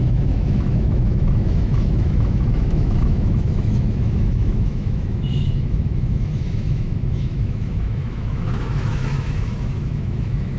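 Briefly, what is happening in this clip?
Car engine and road noise heard inside the cabin.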